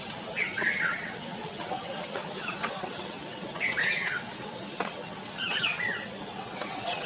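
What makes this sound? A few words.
parakeet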